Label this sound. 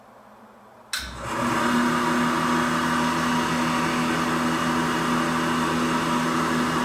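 valve grinder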